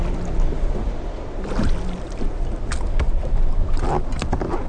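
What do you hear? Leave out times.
Wind on the microphone and water against a bass boat's hull make a steady low rumble.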